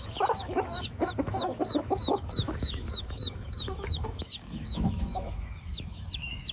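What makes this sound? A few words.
chickens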